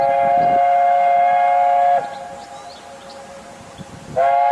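Steam locomotive whistle giving a long blast of several notes at once, which stops about two seconds in with a slight drop in pitch; after a short gap a second blast starts near the end.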